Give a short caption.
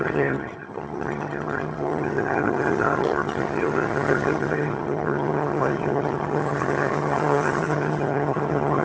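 Steady engine and wet-road tyre noise heard inside a truck cab, with indistinct radio talk running underneath.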